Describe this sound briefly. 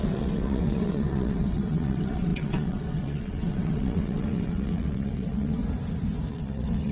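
Ribeye steaks sizzling on a searing grate over a propane burner at high heat: a steady hiss over the burner's low rushing flame.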